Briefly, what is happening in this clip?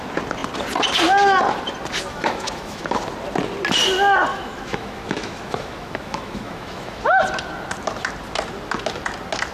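Tennis on a hard court: a run of sharp knocks from the ball against racket and court.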